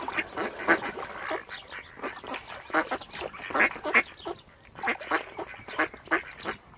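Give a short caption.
A flock of mallard ducks quacking and chattering in quick runs of short calls.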